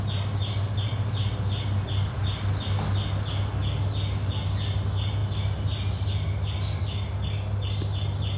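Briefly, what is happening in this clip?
Rhythmic high chirping.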